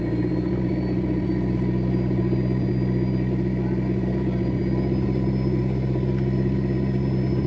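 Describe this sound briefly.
Fishing boat's inboard engine running steadily under way.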